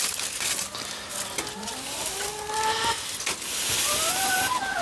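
Hens giving drawn-out, slightly rising calls, twice. A crackle of dry leaves and twigs at the start and a single sharp click about three and a half seconds in.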